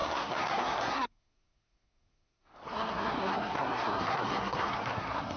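Audience applauding in a conference hall; the applause cuts out to near silence for about a second and a half just over half a second in, then comes back at the same level.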